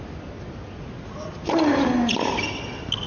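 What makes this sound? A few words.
tennis ball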